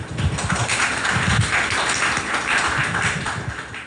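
Audience applauding: many irregular hand claps at the close of a lecture.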